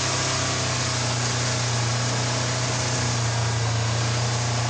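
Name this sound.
buggy engine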